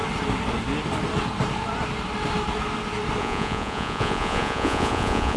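Himalayan Queen Express passenger coach running at speed, heard from inside through an open barred window: a steady rumble of wheels on the rails with occasional knocks, growing louder in the last couple of seconds.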